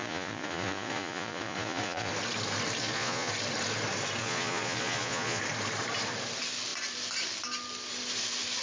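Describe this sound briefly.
Wild greens stir-frying in hot oil in a honeycomb-pattern wok: steady sizzling, with frequent scrapes and taps of a metal spatula against the pan.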